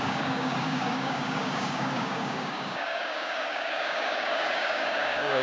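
Stadium crowd cheering after a touchdown, then an abrupt switch about two and a half seconds in to a thinner, steadier crowd noise.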